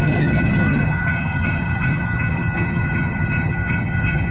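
Railroad crossing warning bells ringing, a steady high clanging repeated in a quick, even rhythm as the gates come down. A low rumble in the first second fades as a vehicle clears the crossing.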